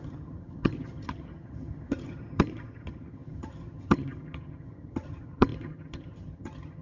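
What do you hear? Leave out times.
A ball being hit against a wall over and over in a steady rally.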